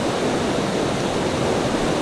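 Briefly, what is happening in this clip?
Whitewater river rapids rushing steadily.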